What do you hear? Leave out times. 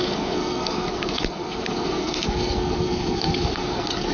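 Steady engine hum of heavy machinery running at a constant pitch.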